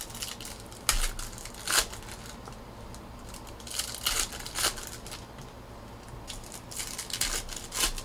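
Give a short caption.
Trading-card pack wrappers being torn open and crinkled by hand, with cards being handled. Irregular crinkly bursts with a few sharp taps.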